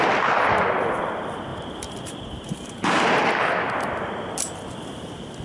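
Two pistol shots from a Smith & Wesson Model 41 .22 rimfire target pistol, about three seconds apart, each a sharp crack that trails off slowly.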